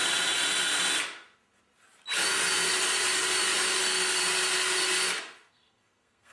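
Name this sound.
cordless drill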